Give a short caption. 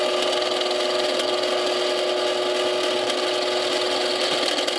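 Drill press motor running steadily with a hum while its bit bores a half-inch hole through three-quarter-inch plywood.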